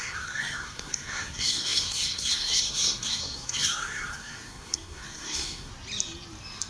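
Birds calling and chirping in trees, with a burst of dense twittering about one and a half seconds in and a few separate arching calls. Faint distant voices underneath.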